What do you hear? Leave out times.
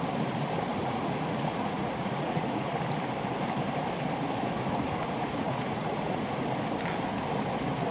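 Creek water rushing steadily over a small cascade and around rocks.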